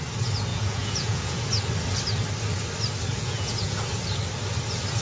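Nighttime savanna ambience: short, faint, high chirps falling in pitch, every half second or so, over a steady low rumble.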